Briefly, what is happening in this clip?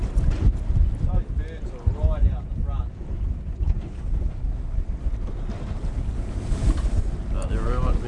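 Wind buffeting the microphone.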